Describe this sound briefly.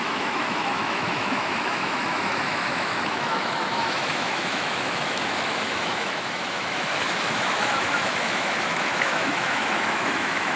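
Whitewater rapids of a river rushing over and between boulders.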